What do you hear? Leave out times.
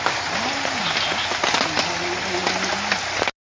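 Outdoor pond ambience: a steady hiss scattered with light clicks and crackles.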